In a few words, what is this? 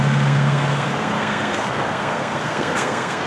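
traffic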